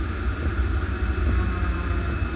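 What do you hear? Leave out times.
T-33 jet trainer's turbojet engine running at taxi power with the canopy open: a steady high whine over a low rumble.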